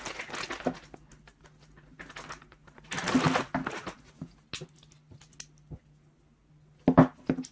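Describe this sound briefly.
Plastic packaging being torn open and crinkled in long stretches of rustling.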